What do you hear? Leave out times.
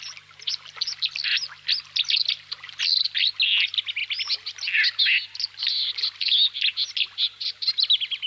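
Songbirds singing and chirping, several voices overlapping in a dense run of quick, high chirps and trills.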